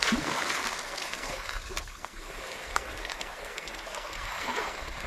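Small waves lapping gently at the rocky water's edge, an even soft wash of water, with a few faint clicks.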